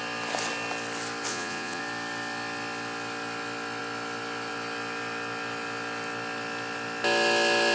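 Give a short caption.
Electric air compressor running with a steady buzzing hum.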